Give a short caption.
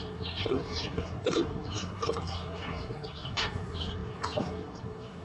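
Horses crunching carrots: a run of irregular short crunches and clicks.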